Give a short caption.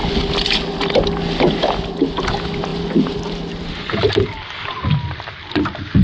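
Handling noise close to the microphone: hands, gloves and landing net knocking and rubbing while a trout is held and unhooked in the net.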